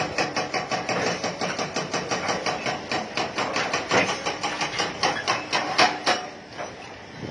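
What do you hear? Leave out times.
Excavator demolition of a concrete frame with timber formwork.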